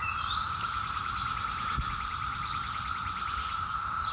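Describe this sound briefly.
Cicada chorus: one unbroken, steady drone.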